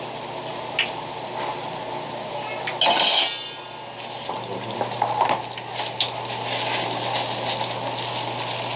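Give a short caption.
Food stall kitchen sounds: a steady hum under a hiss of deep-frying oil, with scattered clicks and clinks of utensils and plastic containers.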